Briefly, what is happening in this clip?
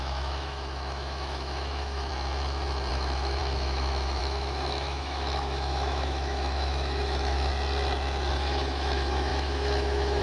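Belarus tractor's diesel engine running steadily under load while pulling a tine cultivator through the soil.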